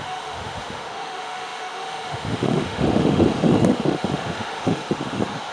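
LSWR M7 0-4-4 tank steam locomotive 30053 moving slowly, with a steady hiss throughout. About two and a half seconds in, a louder irregular low rumble comes in for a second or two, then thins out.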